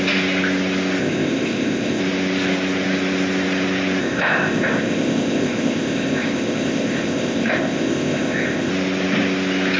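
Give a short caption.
Steady low machine hum, like a fan or air-handling unit.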